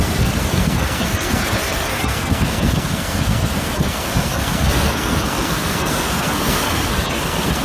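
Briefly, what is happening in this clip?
Waves breaking on a lakeshore: a steady rush of surf that swells now and then as a wave comes in, with wind rumbling on the microphone.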